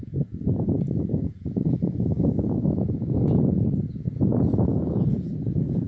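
Irregular footsteps on wet salt crust, over a low uneven rumble of wind on the microphone.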